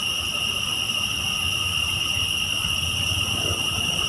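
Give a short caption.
Steady, high-pitched drone of an insect chorus from the surrounding trees.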